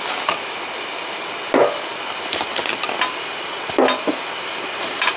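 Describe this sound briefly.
Objects being handled and set down.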